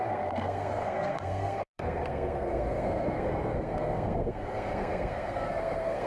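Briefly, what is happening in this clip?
Off-road 4x4 engines running and revving while working through deep mud.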